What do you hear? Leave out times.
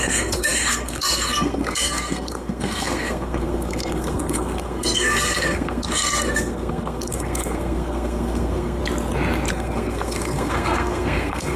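Metal utensils clinking and scraping against a plate and a stainless steel pan of shepherd's pie, in short spells of clatter with a few louder knocks, as food is served out with a spatula.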